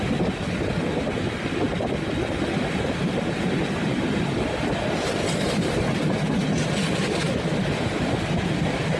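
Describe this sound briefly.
Czech class 451/452 'Žabotlam' electric multiple unit pulling out and gathering speed, heard from the open window with the rumble of the running gear and rushing air growing louder. Wheels clack over rail joints.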